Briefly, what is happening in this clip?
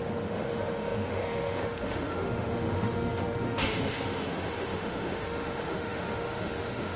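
Train toilet flushing into its stainless-steel bowl: several separate hissing surges of rinse water.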